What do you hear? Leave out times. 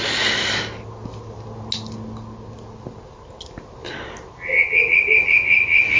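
An animal calling.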